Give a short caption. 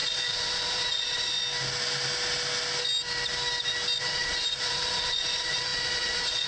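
CNC router spindle running with a steady high whine while its bit cuts into a block of hardwood, the cutting noise shifting as the tool moves along its path.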